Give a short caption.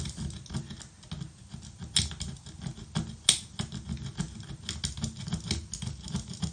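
Screwdriver tip scraping the bare pad of a removed LED on an LED bulb's circuit board, many quick, irregular scratches and ticks. The pad is being filed clean so a solder blob will make good contact.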